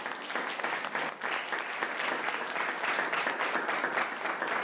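A small audience applauding: steady clapping of many hands.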